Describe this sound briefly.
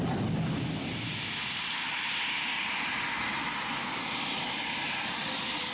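Jet engines of BAE Hawk Mk 65 trainers running, Rolls-Royce Turbomeca Adour turbofans.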